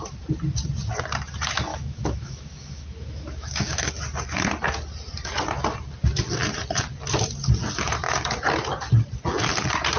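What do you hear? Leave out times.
Paper pages of a picture book being leafed through one after another.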